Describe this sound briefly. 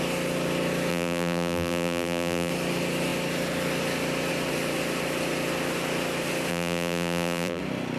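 Pressure washer running with a steady motor hum, its water jet hissing as it sprays down the aluminium interior skins.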